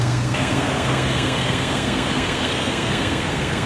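Motor vehicle engine hum over a steady rush of water and traffic noise on a flooded road. The hum drops back about half a second in, and a steady hissing wash carries on.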